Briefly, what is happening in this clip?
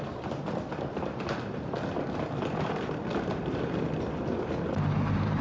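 Soft footsteps over a low background hum.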